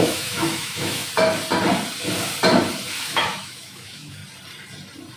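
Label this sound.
stir-frying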